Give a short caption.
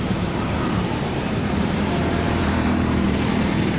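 Road traffic passing close by.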